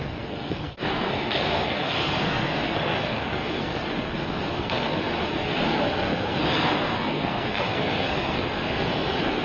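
Steady, muffled ice-rink noise of a hockey game picked up at the goal: skates scraping and gliding on the ice with the hollow hum of the arena, dropping out for an instant a little over half a second in.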